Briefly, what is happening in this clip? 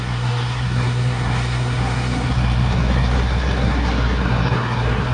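Tractor engine running steadily while it ploughs a field.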